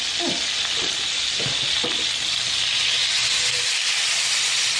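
Butter sizzling as it melts in a hot non-stick frying pan with leftover sucuk fat. The sizzle swells about three seconds in as the pan is tilted and swirled.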